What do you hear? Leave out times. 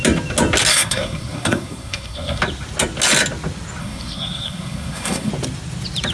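Scattered clicks, clinks and rattles of hands working inside a stripped car door, pulling wiring-harness clips off the door's sheet-metal frame, with a steady low hum underneath.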